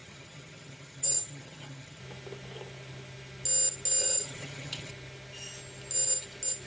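Homemade continuity tester's buzzer giving a series of short, pitched beeps as the probe leads are touched together. Each beep means the circuit is closed and there is continuity. The two longest beeps come about three and a half seconds in.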